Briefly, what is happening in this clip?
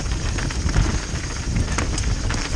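Mountain bike riding fast down a rough dirt forest trail: tyres and frame rattling over roots and stones, with many sharp clicks and crackles over a steady rumble of wind and ground noise.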